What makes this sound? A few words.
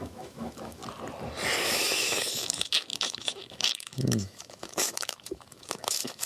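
eating crab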